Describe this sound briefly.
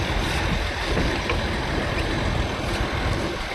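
Steady low rumble and hiss aboard a sailing yacht under way on a river.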